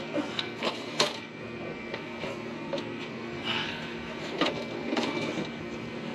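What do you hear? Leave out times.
Hand work fitting a plastic cab air-extractor vent into its opening from underneath the truck.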